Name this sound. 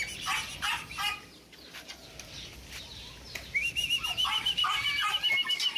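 animal call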